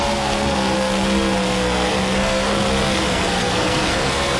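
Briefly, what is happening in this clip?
Alcohol-burning multi-engine super modified pulling tractor making a full pull.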